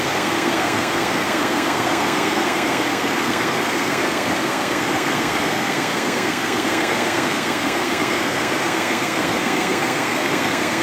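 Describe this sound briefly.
Heavy rain pouring down steadily, a dense even hiss with no let-up.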